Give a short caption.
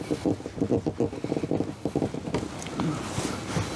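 Screwdriver working the terminal screws on an RV breaker panel's neutral and ground bus bars: an irregular run of short clicks and scrapes. The screws are being checked and snugged for loose wire connections.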